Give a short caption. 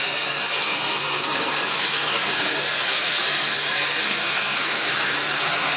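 CNC plasma cutter's torch cutting through metal plate: a loud, steady hiss of the plasma arc, with a faint low hum underneath.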